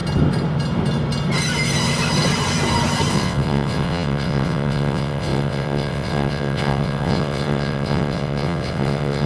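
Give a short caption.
A slow-moving passenger train rolls past.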